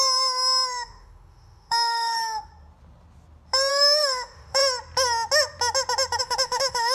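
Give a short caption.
Yellow rubber screaming chicken toy squeezed by hand over and over: a series of loud, pitched squawks, some in quick runs of short ones and a few longer drawn-out ones, with brief pauses between.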